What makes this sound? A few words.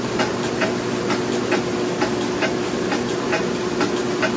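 ticking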